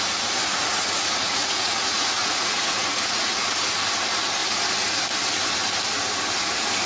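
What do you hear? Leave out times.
Mass of burning matchsticks giving a steady rushing hiss as the match heads flare and the fire burns.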